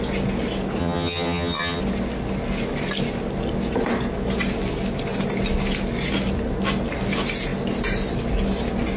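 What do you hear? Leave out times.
Eating an egg roll: quiet chewing and crunching.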